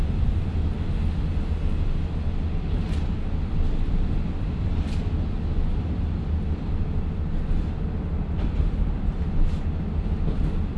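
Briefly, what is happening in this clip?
Inside a JR Shikoku KiHa 54 diesel railcar on the move, its twin Niigata DMF13HS diesel engines running under load on an uphill grade with a steady deep drone.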